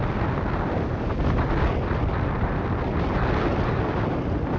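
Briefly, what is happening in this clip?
Steady wind buffeting the microphone of a camera on a moving Yamaha Tricity 125 scooter, with road noise mixed in. It is a heavy, even rush, strongest in the low end.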